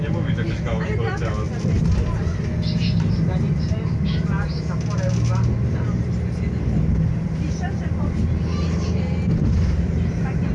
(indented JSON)
{
  "title": "Szklarska Poręba, Poland - (895) Train ride",
  "date": "2022-02-17 12:30:00",
  "description": "Binaural recording of a train ride from Szklarska Poręba Górna -> Szklarska Poręba Jakuszyce.\nRecorded with DPA 4560 on Sound Devices MixPre-6 II.",
  "latitude": "50.84",
  "longitude": "15.51",
  "altitude": "719",
  "timezone": "Europe/Warsaw"
}